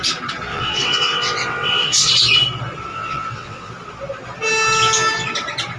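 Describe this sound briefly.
Budgerigars chirping and chattering, with many short, sharp chirps scattered throughout and a few brief held whistles.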